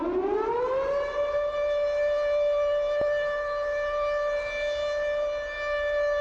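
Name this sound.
siren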